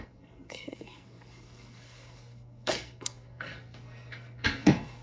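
Soft rustling and clicks from a handheld phone being moved, over a steady low hum. Sharper knocks come about two and a half seconds in, and a louder pair about four and a half seconds in.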